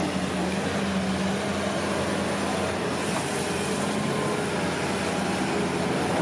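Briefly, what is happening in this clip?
Hitachi ZX200 crawler excavator's diesel engine running steadily with a constant hum as the boom and bucket push over trees.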